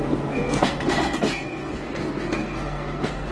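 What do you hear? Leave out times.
Narrow-gauge diesel locomotive TU47 and its coach passing close and pulling away, the engine running steadily while the wheels click over the rail joints. The train slowly fades as it recedes.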